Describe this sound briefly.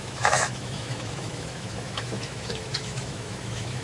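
Close-up eating of cup ramen: a few short slurps of noodles and faint chewing, with occasional clicks of metal chopsticks and spoon against the bowl, over a low steady hum.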